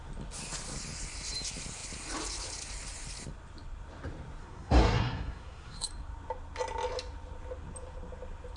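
Aerosol spray can hissing in one continuous spray of about three seconds. A single loud knock follows about five seconds in, then a few light metallic clinks.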